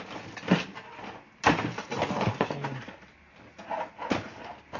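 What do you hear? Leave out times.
Things being handled and moved about in a box of odds and ends.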